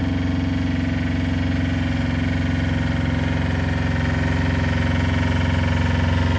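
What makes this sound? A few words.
diesel engine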